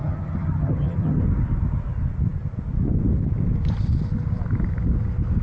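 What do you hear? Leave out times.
Wind buffeting the camera's microphone: an uneven low rumble throughout.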